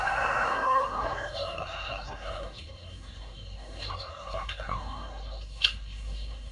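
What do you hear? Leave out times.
A flock of chickens clucking.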